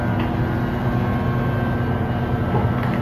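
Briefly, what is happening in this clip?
Electric hair clippers buzzing steadily while cutting hair.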